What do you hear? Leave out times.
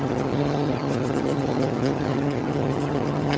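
Hand scraper scratching the high spots off a babbitt crankshaft bearing in quick, light strokes, shaving off small chips to even out crank-to-bearing contact. A low steady hum runs underneath.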